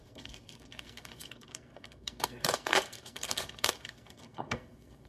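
Plastic packaging around a thawed fish fillet crinkling and crackling as it is handled, with a cluster of sharp crackles in the middle.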